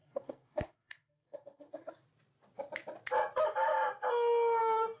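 Aseel rooster crowing: after some short calls and a few sharp clicks, it lets out a loud crow about three seconds in. The crow has a few quick broken notes and ends in one long held note.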